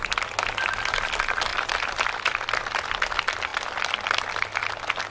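A crowd applauding: many overlapping hand claps forming a dense, steady patter.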